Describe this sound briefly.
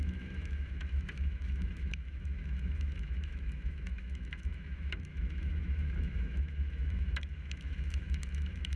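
Steady low rumble of a car driving on wet streets, picked up by a camera mounted on the hood, with scattered small ticks of raindrops striking the camera.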